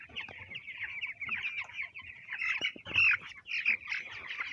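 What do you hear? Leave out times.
A flock of 16-day-old broiler chicks peeping continuously, a dense chorus of high cheeps, with a few soft knocks.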